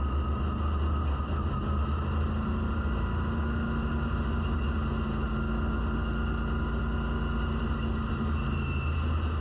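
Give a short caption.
Vintage modified race car's V8 engine running loud and steady, with small slow rises and dips in pitch.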